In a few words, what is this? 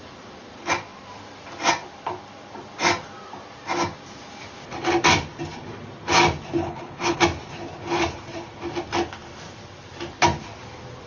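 chisel on wood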